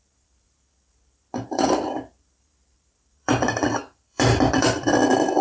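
Upturned porcelain coffee cup scraping and clinking against its porcelain saucer, in three short bouts, the last and longest as the cup is lifted off the saucer.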